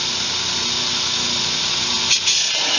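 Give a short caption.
Belt grinder running with steel held against the belt, a harsh grinding hiss that swells each time the piece is pressed on, in several passes.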